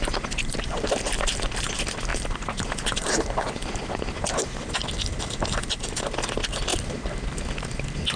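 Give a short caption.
Close-miked chewing and biting of food, with irregular wet mouth clicks and crunches.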